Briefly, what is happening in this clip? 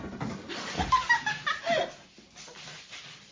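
A person laughing.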